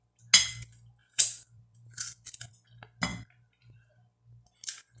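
Mouth sounds of eating roast chicken by hand, picking the meat off the bones: about six short, sharp smacks and clicks spread over several seconds, with a faint steady hum underneath.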